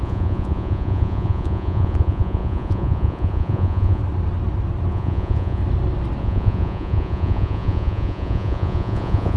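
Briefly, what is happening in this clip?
Steady low rumble of a car's road and engine noise heard from inside the cabin while cruising on a freeway.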